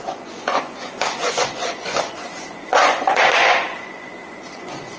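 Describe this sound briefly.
Kitchen knife cutting bottle gourd peel into small pieces on a wooden chopping board: scattered light taps and rubs.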